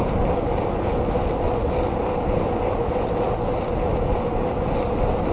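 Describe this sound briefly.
1997 Giant Iguana mountain bike ridden at speed on a paved road: steady wind rush and tyre noise with a constant hum.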